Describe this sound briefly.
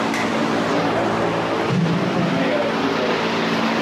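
Steady hum of a ship's ventilation, with a constant low tone under it, and indistinct men's voices.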